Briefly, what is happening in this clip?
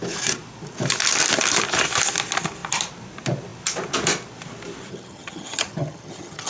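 Crinkly plastic candy-kit bag being handled and opened, in three long crackling bursts, with scattered light clicks and taps as plastic parts are set on the table.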